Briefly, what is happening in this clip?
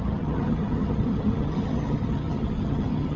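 Steady running noise of a B5 passenger coach rolling along the track at speed, heard from inside the coach.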